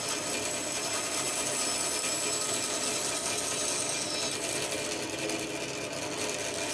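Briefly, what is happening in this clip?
Bandsaw running steadily while its blade cuts into a small block of timber, making a series of relief cuts.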